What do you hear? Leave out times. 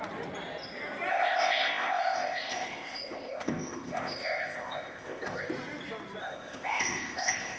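Basketball bouncing on a hardwood gym floor.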